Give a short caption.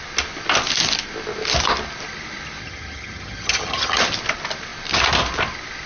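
Handling noises from a large plastic RC toy truck being moved and turned over on a table: a handful of irregular clicks, knocks and rustles.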